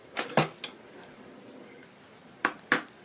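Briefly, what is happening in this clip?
Knocks and clicks of a cork-bark ledge on a plastic backing plate being pulled out of its side rails in a terrarium and handled.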